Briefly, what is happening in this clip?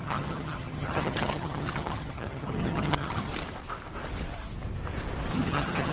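Wind rumbling on the GoPro's microphone as a skier runs through deep powder, with the steady hiss and swish of the skis through the snow.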